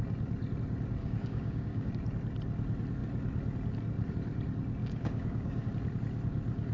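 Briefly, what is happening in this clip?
Small boat's outboard motor running steadily at low speed, a constant low hum mixed with wind and water noise.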